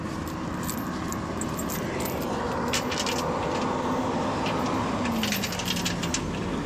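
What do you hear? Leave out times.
A steady engine hum and road-traffic rumble, with scattered metal clicks and clinks from strap and hook hardware being handled.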